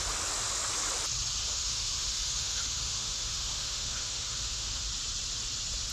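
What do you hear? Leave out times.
Steady rush of river current running over a shallow gravel riffle, with a low rumble underneath.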